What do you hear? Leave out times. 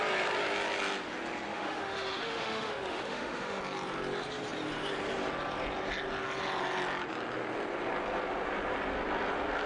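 A pack of short-track race trucks running at racing speed around a small oval.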